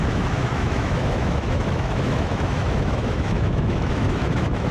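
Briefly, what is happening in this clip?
Steady wind rush over a GoPro's microphone on a motorcycle at highway speed, with the motorcycle's engine and tyre noise as a low rumble beneath.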